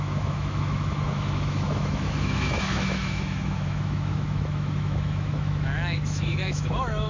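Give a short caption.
Tuk-tuk's small engine running at a steady pace while riding in the passenger cab, a low even hum with road noise.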